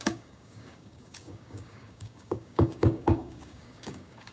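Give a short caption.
Panini Prizm basketball cards being handled and set down on a tabletop: scattered light clicks and taps.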